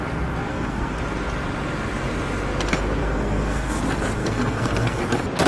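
Road case being wheeled on its casters across a tiled floor: a steady low rumble with scattered small knocks and one sharp clack near the end.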